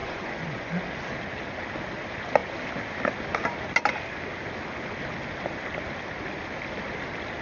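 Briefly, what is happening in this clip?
Steady rush of a river flowing over rocks.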